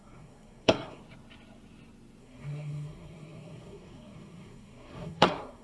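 Two sharp thuds, one about a second in and one near the end, heard from inside a car. Between them, a steady low engine drone rises for about two and a half seconds.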